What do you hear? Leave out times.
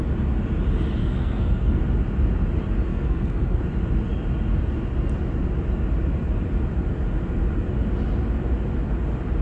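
A New York City subway train pulling away down the tunnel, its motor whine and wheel rumble fading slowly over a steady low station rumble.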